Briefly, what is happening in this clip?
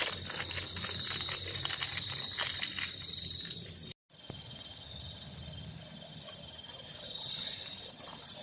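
Steady, high chorus of night insects, with scattered rustles and clicks of hands handling things close by.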